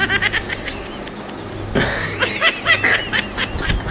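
Birds chirping in quick runs of short, high, arched calls, busiest in the second half, over a low steady hum.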